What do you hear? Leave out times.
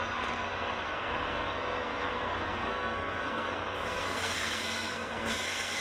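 Diesel-hauled freight train running past with a steady rumble and a steady high squeal from its wheels on the rail.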